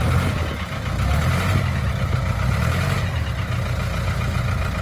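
Side-by-side (UTV) engines running steadily at low revs, a continuous low rumble.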